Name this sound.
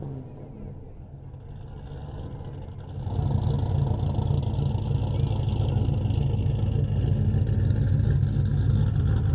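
car engine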